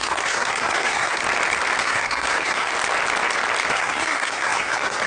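A roomful of people applauding, a dense, steady patter of many hands clapping.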